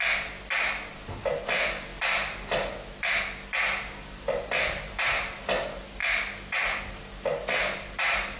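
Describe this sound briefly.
Recorded zamba percussion on a bombo legüero, played back with little bass.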